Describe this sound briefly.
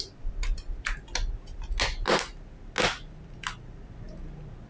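Handling sounds of an iPhone XS.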